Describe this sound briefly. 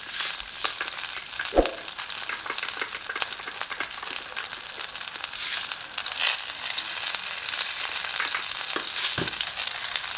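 Butter melting and sizzling in a nonstick frying pan, a steady frying hiss with a few sharp ticks now and then.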